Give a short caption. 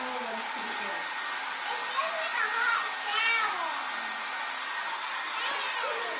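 Handheld hair dryer running steadily, blowing hot air onto a row of wax crayons to melt them.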